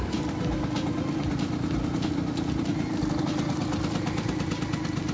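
Suzuki 80's two-stroke single-cylinder engine idling steadily at an even pitch.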